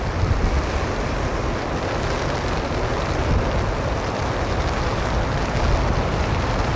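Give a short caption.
Strong wind buffeting the microphone over heavy surf breaking and rain, a steady rushing noise with gusty low rumbles.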